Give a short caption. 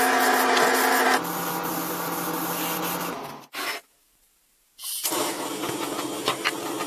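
Small electric motor of a paint sprayer running with a spray hiss while lacquer is sprayed.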